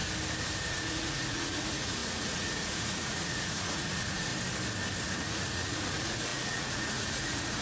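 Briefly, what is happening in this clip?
Washworld Profile MAX brush car wash running: a steady hiss of spraying water and machinery with a thin, steady high whine over it.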